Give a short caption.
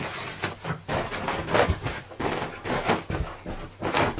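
Feet stepping onto and shifting on an inflated ripstop-nylon camping air mat: irregular dull thumps with rustling of the mat's fabric.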